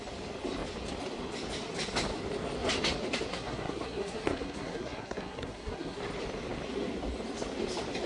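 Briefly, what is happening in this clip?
Train running along the track.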